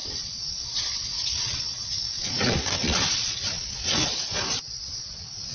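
Two red junglefowl roosters fighting: several sharp wing-flaps and scuffles, the loudest about two and a half seconds in, over a steady drone of insects.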